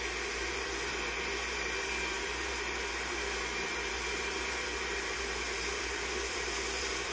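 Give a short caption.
Toolpost grinding wheel grinding a steel crankshaft's crank pin journal as the crank turns in a lathe: a steady grinding hiss over the electric motors' hum. The damaged rod journal is being reground to a half-millimetre undersize.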